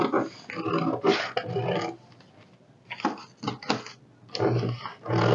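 Scissors cutting through brown paper pattern, faint irregular crunching snips as the sleeve pattern is slashed along its marked lines, with a short pause about halfway.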